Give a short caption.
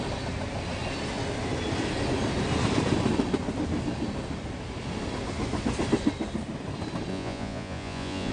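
Freight cars rolling past at speed: a steady rumble of steel wheels on the rails with repeated clickety-clack over the rail joints. It swells and fades as each car goes by.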